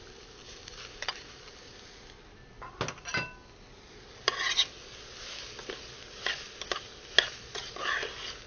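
Raw chicken pieces tipped into a stainless steel pot of barley and onions toasting in butter, then stirred with a spoon: irregular clinks and scrapes of the spoon and bowl against the pot, one clink ringing briefly a little over two and a half seconds in, over a faint sizzle.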